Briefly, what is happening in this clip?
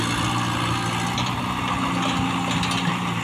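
Komatsu PC75UU mini excavator's diesel engine running steadily under hydraulic load as it digs, with scattered knocks and clanks from the bucket and arm working the soil.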